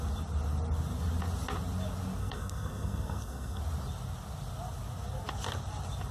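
Knitting needles clicking against each other a handful of times while stitches are bound off, over a low steady hum.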